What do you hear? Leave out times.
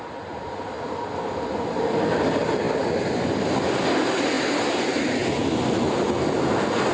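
Freight train running past close by: a rising rush and rumble of wagons on the rails that holds loud and steady.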